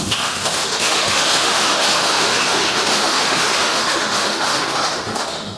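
Audience applauding: dense, steady clapping that starts at once and dies away near the end.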